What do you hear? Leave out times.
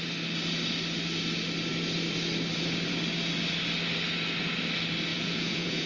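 Jakadofsky Pro 6000 turbine and rotor of a large scale model Aérospatiale Gazelle helicopter running with a steady high whine as it hovers and sets down.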